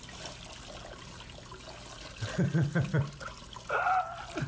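Water running from a sink faucet's spray head over a puppy being rinsed, a steady hiss. A quick run of short voice sounds comes in the middle, and a brief high cry about four seconds in.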